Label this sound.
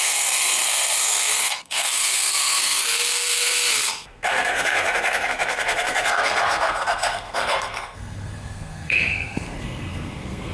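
drill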